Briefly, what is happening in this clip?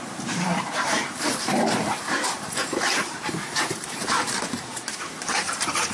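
Dogs play-fighting on grass.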